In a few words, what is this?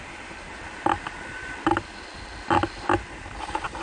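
wind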